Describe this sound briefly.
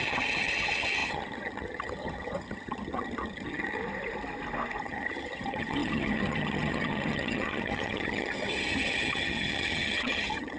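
Scuba diver breathing underwater through a regulator.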